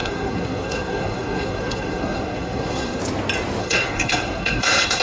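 A table knife and fork clinking and scraping against a plate as salad is cut. A quick run of sharp, ringing clinks comes in the last two seconds.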